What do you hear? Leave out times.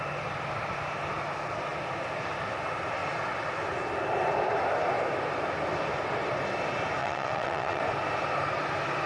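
Airliner engines running loudly and steadily, with a faint steady hum under the roar.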